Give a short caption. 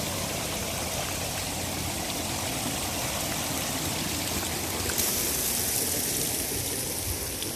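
Water cascading over a low stone dam wall in thin falling streams: a steady rushing splash.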